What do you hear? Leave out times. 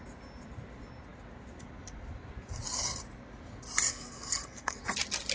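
Kitchen handling noise while spices are added to a bowl of chicken.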